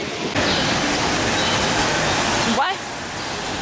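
Loud, steady rushing hiss of a rainy street, starting suddenly about half a second in and cutting off near the end, where a man says 'What?'.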